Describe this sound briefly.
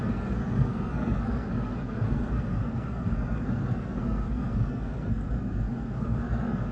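Heavy rain falling on a car's roof and windshield, heard from inside the cabin as a steady, dense wash of noise, heaviest at the low end.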